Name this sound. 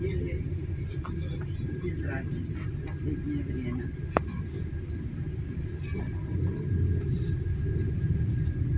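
bus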